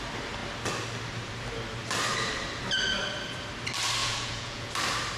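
Badminton rackets striking the shuttlecock in a rally, four sharp hits about a second apart that ring briefly in the hall. Shoes squeak on the court floor between shots, over a steady low hum.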